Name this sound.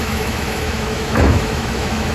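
thump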